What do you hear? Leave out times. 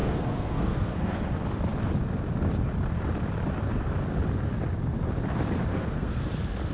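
Wind buffeting a GoPro Hero 7 Black's microphone in a steady low rumble as the snowboarder rides downhill.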